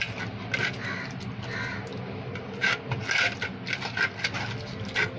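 Crows cawing repeatedly in short, harsh calls, over the wet squelch of a hand kneading raw prawns into a thick masala marinade on a steel plate.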